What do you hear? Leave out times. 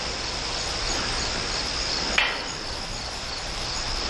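Crickets chirping in a steady, high, pulsing trill throughout, with a few faint clicks of wire mesh being bent by hand.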